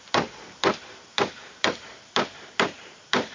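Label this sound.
hammer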